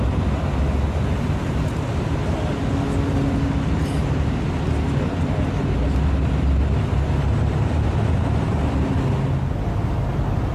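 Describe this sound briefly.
Steady low rumble of idling fire-truck engines with road noise, its tone shifting a few times.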